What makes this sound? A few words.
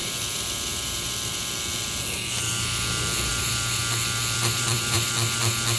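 tattoo machine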